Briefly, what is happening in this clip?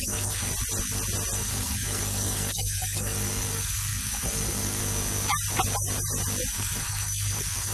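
Steady low electrical hum with a thin high whine and a hiss, unchanging throughout, with a few faint clicks.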